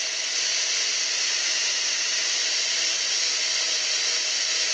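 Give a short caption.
Corded electric angle grinder running steadily, its abrasive disc grinding and shaping a small piece of wood, with a faint tone under the noise that wavers a little as the disc bears on the wood.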